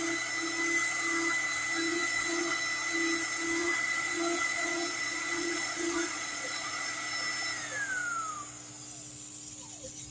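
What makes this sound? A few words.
milling machine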